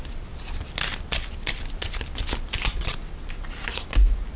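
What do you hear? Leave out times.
A deck of oracle cards being shuffled by hand: a quick, irregular run of sharp card clicks.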